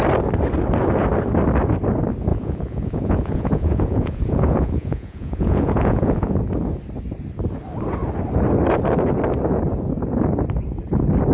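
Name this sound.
wind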